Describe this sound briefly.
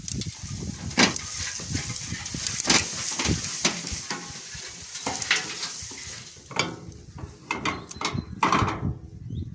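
Dry grass cuttings rustling and sliding out as a wheelbarrow made from a half-cut barrel is tipped and emptied onto a heap. Many small crackles and clicks come through.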